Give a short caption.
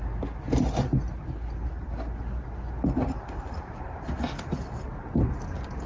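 A fabricated steel bracket arm with a roller bearing being picked up, moved and set down on a plywood workbench: a handful of sharp metal clacks and knocks.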